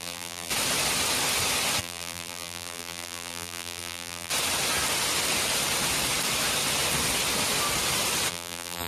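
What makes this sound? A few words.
hailstorm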